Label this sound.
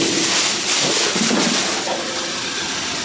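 plastic bags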